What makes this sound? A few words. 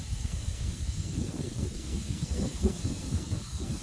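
microphone noise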